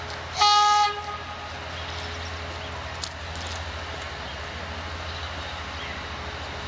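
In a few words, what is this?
diesel locomotive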